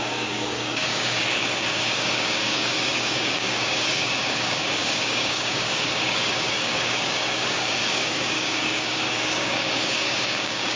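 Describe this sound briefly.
Blacksmith forge being blown hard: a steady rush of forced air through the fire with a faint motor hum.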